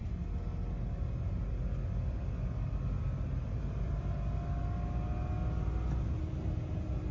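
Turbocharged 3.0-litre straight-six of a 2010 BMW 535i revving up under hard acceleration in sport mode, its engine note rising steadily over heavy road rumble inside the cabin. The car is running in its 'engine malfunction, reduced power' mode, which the owner suspects comes from a vacuum leak or the turbo wastegate.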